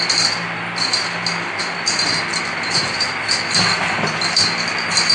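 A small bell on a dangling string toy jingling in quick, irregular shakes as a kitten bats at it, over a faint steady low hum.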